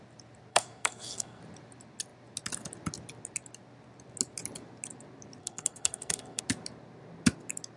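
Typing on a computer keyboard: quick, irregular key clicks coming in bursts, the fastest run in the second half.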